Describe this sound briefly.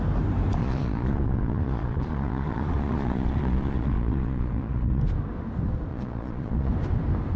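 Steady outdoor street noise: a low rumble of road traffic, with a few faint clicks.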